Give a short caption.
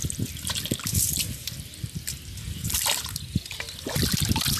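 Wet mud and shallow water squelching and sloshing as hands dig and grope through it, with irregular small splashes and drips.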